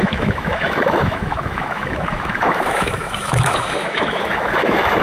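Sea water splashing and sloshing as a swimmer kicks his legs. There is a sharper splash about three and a half seconds in.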